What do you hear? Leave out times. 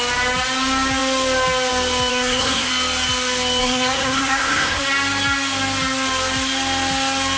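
Electric random orbital sander running on a wooden slab, a steady motor whine whose pitch dips and rises as pressure on the pad changes.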